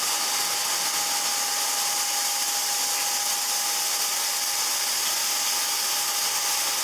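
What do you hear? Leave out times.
Large gear-driven konpeito pans turning: a steady rushing hiss of sugar grains tumbling in the tilted rotating pans over the hum of their drive machinery.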